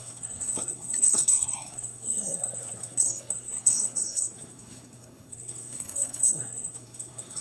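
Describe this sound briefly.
Yorkshire terrier puppies scampering on puppy pads: a scattered patter of paws and clicks of claws.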